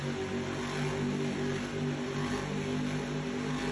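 Monster truck's engine running loud and revving up and down as the truck drives, dropping away right at the end.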